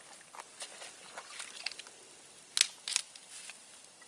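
Dead sticks being snapped and handled: a string of small crackles and cracks, with two loud sharp snaps about two and a half seconds in.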